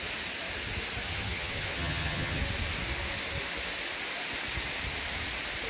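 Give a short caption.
Waterfall pouring over rock into a plunge pool: a steady rushing hiss, with irregular low rumbling underneath.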